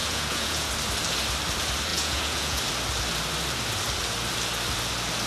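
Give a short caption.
Heavy rain falling, a steady even hiss of rain noise with no break.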